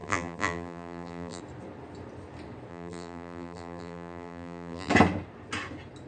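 Metal spoon clinking and scraping against a kadhai as ghee is spooned in: a couple of light taps early, then a cluster of louder sharp knocks about five seconds in and again just before the end.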